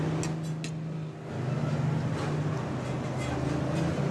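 A few sharp clinks of a metal spoon and fork on a plate, three in quick succession about half a second in and one more near the end, over a steady low hum.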